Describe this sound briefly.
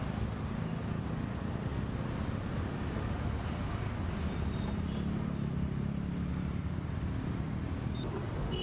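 Steady city street traffic noise, a continuous rumble of passing vehicles.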